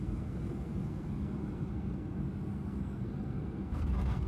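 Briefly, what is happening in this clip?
Boeing 737-800 landing, heard from inside the cabin.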